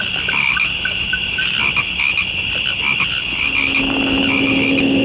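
Night swamp ambience: frogs croaking and peeping over a steady high chirping of insects. A low steady hum joins about three and a half seconds in.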